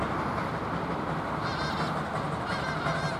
Sound effects > Other mechanisms, engines, machines
Umgeni steam railway on the move from a distance to past the microphone. Captured at Gillitts station in Durban South Africa.